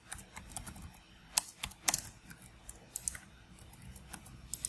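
Computer keyboard typing: scattered, irregular keystrokes, with a few louder clicks about one and a half and two seconds in.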